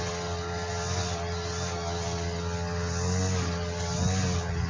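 A steady low droning hum with a held tone that wavers slightly in pitch.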